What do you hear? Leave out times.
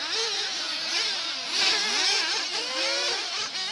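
Small two-stroke nitro engines of 1/8-scale RC off-road buggies, a Kyosho Inferno MP9 among them, buzzing around a dirt track. Several engines overlap, each one's pitch rising and falling constantly as the cars accelerate and brake through the corners.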